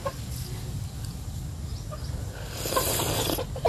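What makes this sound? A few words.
chicken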